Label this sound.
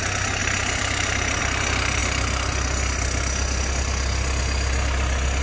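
excavator engine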